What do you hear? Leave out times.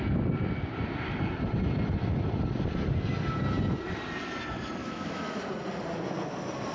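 Airbus A320's two CFM56-5 turbofan engines passing low overhead on final approach, gear down: a steady jet rush with whining fan tones that drop in pitch as it passes and moves away.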